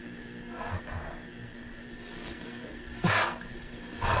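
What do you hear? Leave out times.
Steady electrical hum and buzz of fluorescent ceiling lights, picked up by a handheld camcorder. Over it come soft, irregular noises of the camera being carried at a walk over carpet.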